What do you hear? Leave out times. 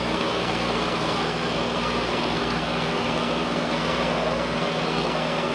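Allis-Chalmers D17 tractor's four-cylinder gasoline engine catching and running steadily, its speed shifting a few times.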